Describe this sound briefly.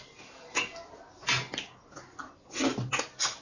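Eating sounds.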